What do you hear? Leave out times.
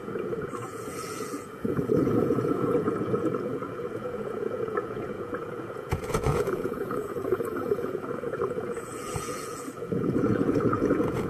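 Scuba diver breathing through a regulator underwater: a short hiss on each inhale.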